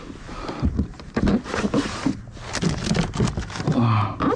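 An irregular string of sharp clicks and knocks from plastic fishing gear being handled aboard a plastic fishing kayak. Toward the end it comes from a hard plastic box in the angler's lap being worked.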